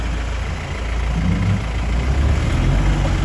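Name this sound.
jeep engine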